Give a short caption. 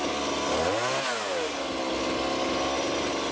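Chainsaw cutting trees.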